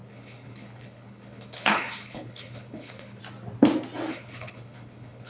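Light plastic knocks and rubbing as a power cord is fed through a fan's hollow plastic stand tube, with sharper knocks about two seconds in and again near four seconds, over a steady low hum.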